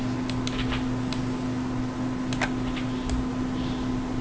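Scattered clicks of a computer mouse and keyboard at uneven intervals, a few close together about a second in and again around two and a half seconds, over a steady low electrical hum.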